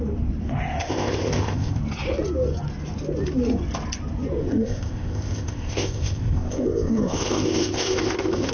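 Domestic pigeons cooing in a loft: short, low, rising-and-falling coos from several birds that overlap, heaviest in the middle and again near the end, with scattered light clicks and rustles.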